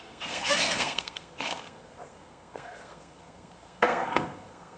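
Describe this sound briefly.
Handling noise of a large cordless 1-inch impact wrench at a steel bolt fixture.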